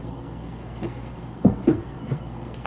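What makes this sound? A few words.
knocks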